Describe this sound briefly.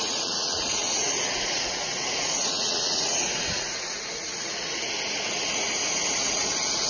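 Dyson DC59 Motorhead cordless stick vacuum running: a high motor whine over a steady rush of suction as the motorised floor head picks up debris from a rug.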